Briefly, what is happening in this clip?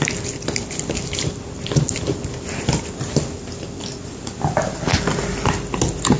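Dogs chewing on elk antler.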